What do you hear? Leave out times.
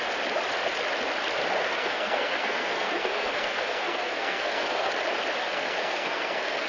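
Small river running high in spring, its water rushing steadily.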